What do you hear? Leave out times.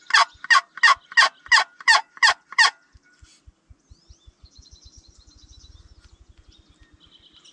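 Turkey call worked by the hunter.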